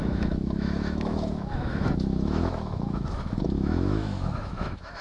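Motorcycle engine revving up and down repeatedly at low speed as the bike labours over rocky off-road ground, its revs climbing and dropping several times.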